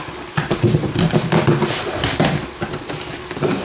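Hands pressing and patting a vinyl floor plank into place, a string of soft, irregular taps and clicks.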